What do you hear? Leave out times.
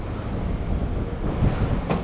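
Low, steady rumble of vehicles, with wind buffeting the microphone.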